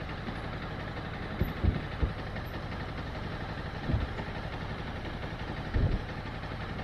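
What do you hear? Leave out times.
Motorcycle engine running steadily at low revs.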